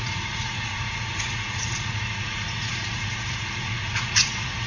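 Lemon half squeezed by hand over floured chicken thighs in a baking tray: a few soft, short squelches of juice and pulp, the sharpest about four seconds in, over a steady background hum.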